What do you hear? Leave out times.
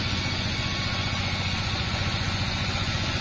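A 36-inch band sawmill running steadily while kapok (randu) logs are fed through the blade.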